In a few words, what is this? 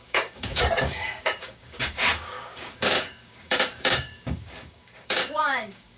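breathing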